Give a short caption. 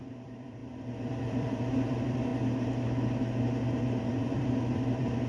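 MIG welder laying short tack welds on a steel fender patch panel.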